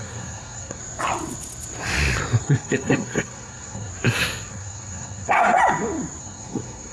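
Dogs playing, with a few short barks spread through and the loudest bark a bit under five and a half seconds in. A steady high insect buzz runs underneath.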